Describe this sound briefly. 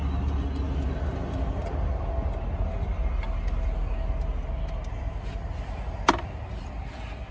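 Hand tools working the bolts of a car's turbocharger.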